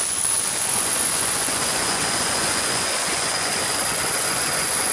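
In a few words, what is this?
diesel engine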